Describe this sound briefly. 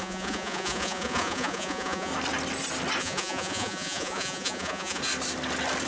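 New Holland TM175's six-cylinder diesel engine pulling a Kverneland plough under load.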